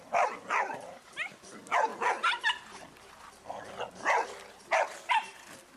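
A dog barking repeatedly: about nine short barks in three clusters.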